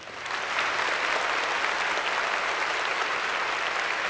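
Audience applauding, building over the first half-second and then holding steady.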